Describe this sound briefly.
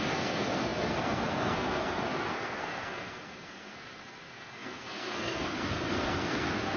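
Ocean surf breaking and washing up a sand beach.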